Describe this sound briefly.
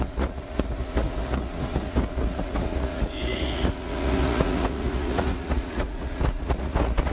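Mercury outboard motor on a ski boat running steadily at towing speed, with wind buffeting the microphone.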